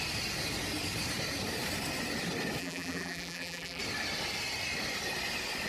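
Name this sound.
freight train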